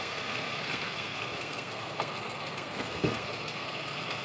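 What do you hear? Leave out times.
Heavy truck engine idling steadily, most likely the tow truck's.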